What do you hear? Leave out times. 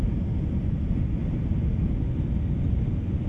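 Steady low rumble of an airliner's engines and airflow heard inside the passenger cabin during descent, even and unchanging.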